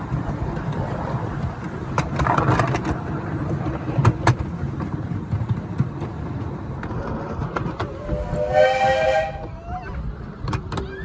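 Miniature steam locomotive's whistle sounding once for about a second and a half, a chord of several notes, over the steady rumble and clatter of the passenger coaches running on the rails.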